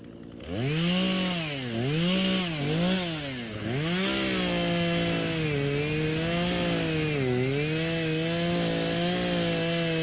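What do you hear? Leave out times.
Husqvarna two-stroke chainsaw, running on a lean 100:1 fuel-oil mix, cutting wood. It revs up to full throttle, its pitch sagging under load in the cut, and drops back to idle between cuts.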